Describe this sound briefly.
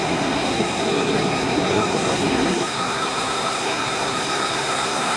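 F-35A Lightning II's single F135 turbofan running on the ground during hot-pit refuelling: a steady rush with high whining tones over it. The balance of the sound shifts abruptly a few times.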